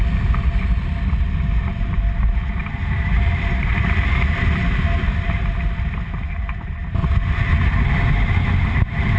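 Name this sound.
wind noise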